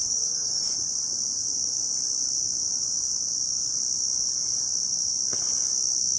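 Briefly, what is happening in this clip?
Steady, high-pitched chorus of insects singing without a break.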